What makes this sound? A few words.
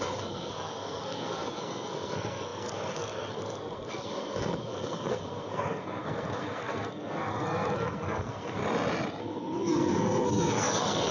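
blowtorch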